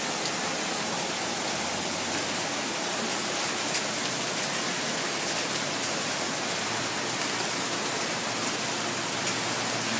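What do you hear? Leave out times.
Steady rain falling, a constant hiss with scattered sharp ticks of single drops striking close by.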